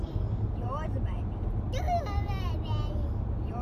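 A child's high-pitched voice in a few short bursts over the steady low rumble of road noise inside a moving car.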